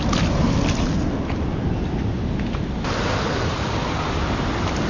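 Ocean surf breaking on a rocky shore: a steady rushing noise with wind rumble on the microphone. About three seconds in, the hiss suddenly becomes brighter.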